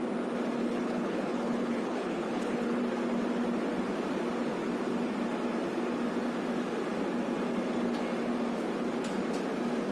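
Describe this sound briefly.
Steady running noise of the Ahmedabad–Patna Express heard from inside a passenger coach: an even rush of the moving train with a low steady hum underneath.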